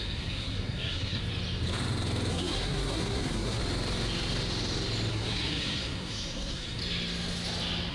In the station hall, birds sound, Footsteps
Taitung County, Taimali Township, 站前路2號, March 2018